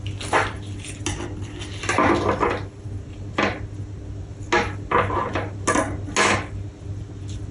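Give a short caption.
Sheet of edible metallic paper crinkling as gloved fingers fold and handle it: a run of short crackles.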